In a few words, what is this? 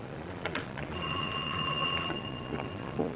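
doorbell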